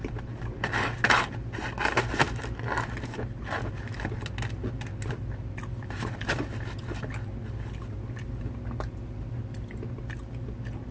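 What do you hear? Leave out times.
A person chewing and eating, with scattered short clicks and smacks from mouth and fork. A steady low hum runs underneath.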